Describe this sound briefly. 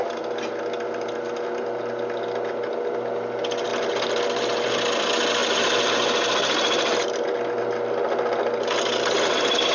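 Drill press running and boring a hole through a wooden knife-handle block.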